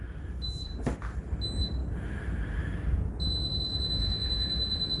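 Superfit (Goplus 2-in-1) folding treadmill beeping twice as it is switched on by remote. About three seconds in its motor starts the belt, with a steady high whine and a rhythmic pulse.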